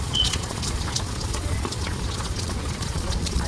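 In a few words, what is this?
rain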